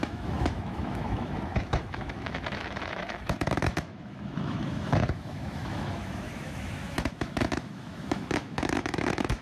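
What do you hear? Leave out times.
Professional fireworks display: a rapid, irregular string of sharp bangs from bursting shells and firing fountains, coming in clusters with short gaps between them.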